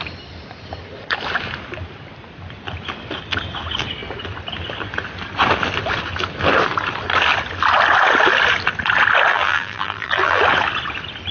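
Pond water splashing and sloshing as people wade and haul a fishing net by hand among lily pads. It comes in several uneven bursts starting about five and a half seconds in, loudest near the end.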